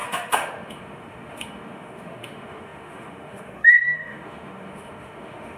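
Pet lory giving one short, clear whistle about four seconds in, dipping slightly in pitch and then holding steady. A few sharp clicks come at the start.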